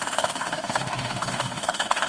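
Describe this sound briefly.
Scroll saw running steadily, its fine reciprocating blade cutting through plywood: a continuous buzzing saw noise over a low motor hum.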